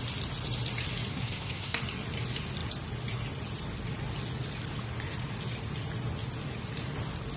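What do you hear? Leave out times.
Water pouring from the rock wall into a bathing pool, a steady trickle and splash.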